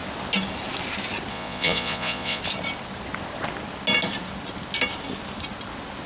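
A metal utensil clinking against cookware several times, each knock ringing briefly; the strongest clinks come about two seconds in and, loudest, about four seconds in.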